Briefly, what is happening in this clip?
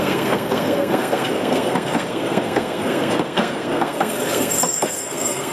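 Ballast hopper wagons rolling past close by, wheels clacking over the rail joints with high-pitched wheel squeal.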